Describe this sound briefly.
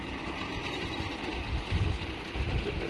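Model diesel train running along an outdoor garden-scale track, its electric motor humming and its wheels running on the rails, growing louder as the train approaches and passes.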